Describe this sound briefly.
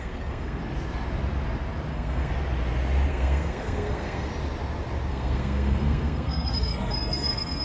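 Street traffic noise.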